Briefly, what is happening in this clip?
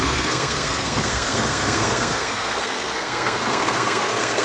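Märklin gauge 0 'Storchenbein' tinplate locomotive and wagons running on metal track.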